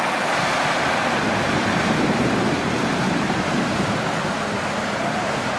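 Mitsubishi Montero's 3.2-litre turbodiesel engine running under load as the SUV ploughs through a flooded, muddy field levelling it, with mud and water churning and sloshing around the wheels: a steady wash of noise.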